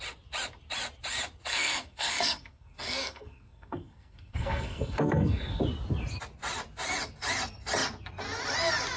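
Cordless drill driving screws into pressure-treated lumber in a series of short bursts, the motor speed rising and falling with each squeeze of the trigger. There is a louder thump of wood a little before the middle.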